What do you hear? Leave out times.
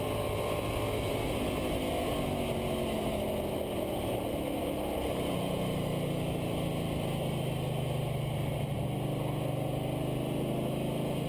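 International Harvester Scout II's engine pulling hard on a race track, heard from low on the front of the truck over a constant rush of road and wind noise.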